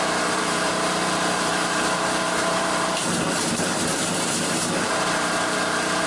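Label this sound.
motor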